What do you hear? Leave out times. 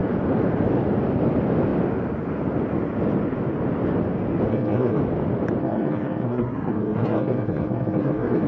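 Diesel engine of a Kenworth semi tractor idling close by, a loud, steady running sound, with wind noise on the microphone.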